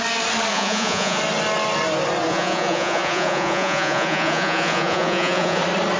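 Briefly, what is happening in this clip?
Several WISSOTA Mod Four race cars' four-cylinder engines running hard on a dirt oval, a dense pack of engine notes rising and falling in pitch as they go round.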